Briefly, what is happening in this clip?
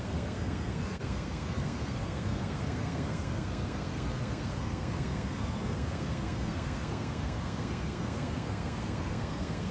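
Water pouring through a river dam's open gates and churning in the tailwater: a deep, steady rush that neither starts nor stops.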